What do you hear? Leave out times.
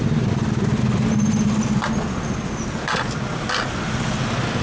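Aluminium lids of kue putu steamer cups clinking as they are lifted off and set down.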